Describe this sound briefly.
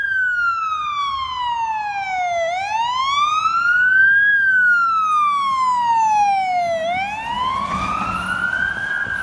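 Fire truck siren sounding a slow wail.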